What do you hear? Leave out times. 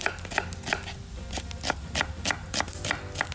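Knife chopping an onion on a wooden cutting board.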